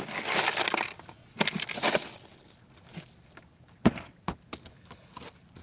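Hands digging through crushed ice in a cooler, crunching and rattling in two bursts, followed by two sharp knocks about half a second apart.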